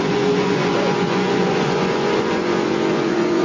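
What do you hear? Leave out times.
NASCAR stock car's V8 engine running hard at high, steady revs, heard loud from inside the car.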